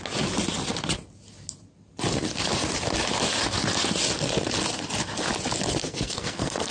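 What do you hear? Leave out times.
Paper shopping bags and plastic packaging crinkling and rustling as they are handled, in several bouts broken by brief pauses.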